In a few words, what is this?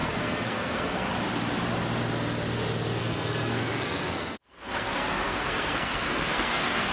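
road traffic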